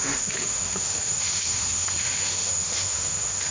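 Steady high-pitched insect drone, with a few faint short clicks and rustles.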